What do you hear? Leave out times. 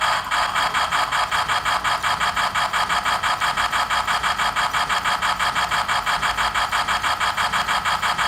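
O-scale Lionel BR-50 model steam locomotive running in place on its display track.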